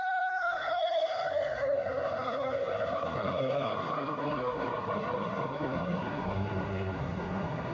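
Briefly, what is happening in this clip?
Fire engine's siren wailing as the truck drives past.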